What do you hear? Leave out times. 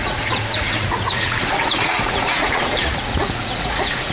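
Village chickens.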